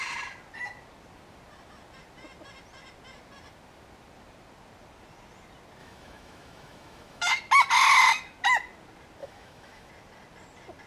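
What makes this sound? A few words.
rooster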